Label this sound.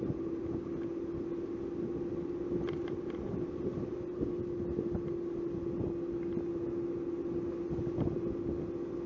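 vehicle engine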